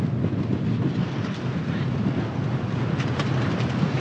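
Wind buffeting the microphone aboard a sailboat under sail: a steady low rush, with a couple of faint clicks about three seconds in.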